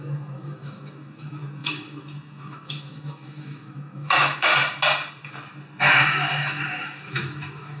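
Metal forks set down on a ceramic plate: a few sharp clinks about halfway through. Then a longer scraping rustle as the plastic frozen-dinner tray is picked up off the granite counter, over a steady low hum.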